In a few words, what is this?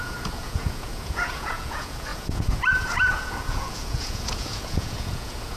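dog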